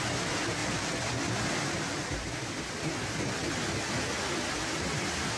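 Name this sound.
stream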